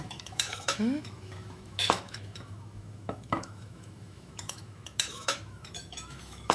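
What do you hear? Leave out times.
Knives and forks clinking and scraping on china plates as several people eat, in scattered irregular clinks.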